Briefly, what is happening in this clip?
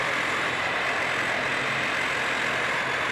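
Boeing 737-800's CFM56 turbofans running up to takeoff thrust as it rolls down the runway.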